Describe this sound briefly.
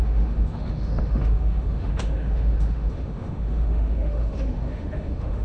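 Outdoor city ambience: a steady low rumble of traffic.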